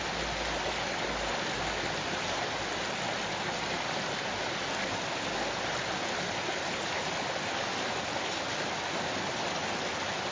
Bastendorf, Tandel, Luxemburg - Bastendorf, Am Haff, small stream Lann
Im Dorfzentrum auf einer kleinen Straße, die parallel zur Hauptdurchfahrtstsraße verläuft. Der Klang des kleinen, lebendigen Flusses Lann, der quer durch den Ort fliesst.
In the center of the town on a small street, parallel to the main street. The sound of the small, vivid stream Lann that flows through the town. In the background passing by traffic from the main street.